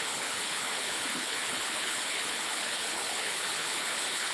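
Heavy rain falling, a steady, even hiss.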